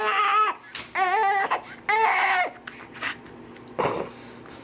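Newborn baby crying from hunger in three short wavering wails, then going quiet about two and a half seconds in as he takes the bottle.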